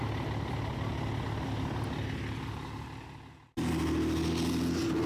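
Old Scania truck's diesel engine running with a steady low hum; the sound fades away about three and a half seconds in and then comes back at once, idling steadily.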